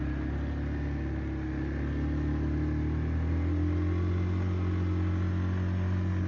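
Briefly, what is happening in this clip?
2004 Yamaha Kodiak 450 ATV's single-cylinder four-stroke engine running under way, its pitch rising and falling as the throttle is worked.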